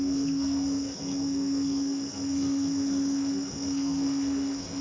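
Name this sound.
tone and crickets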